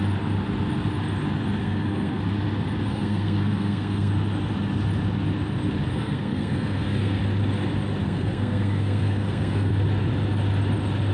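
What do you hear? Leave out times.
Kubota DC-70 combine harvester's diesel engine and threshing machinery running steadily as it cuts lodged rice, a constant low drone.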